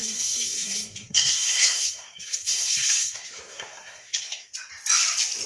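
Water spraying onto garden plants as they are watered, a hiss that comes and goes in several bursts.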